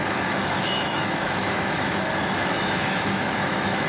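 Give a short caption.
Steady industrial machine noise: an even whirring rush with several constant humming tones underneath.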